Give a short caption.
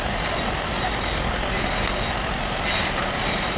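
Hand rubbing or abrading of brass sheet.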